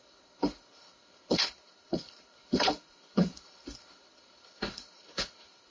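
Irregular sharp wooden knocks and thuds in a small log room, about eight of them: footsteps on wooden steps and planks bumping as boards are carried in.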